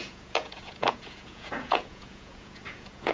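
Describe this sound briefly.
Pentel oil pastel sticks being set back one by one into their plastic case tray.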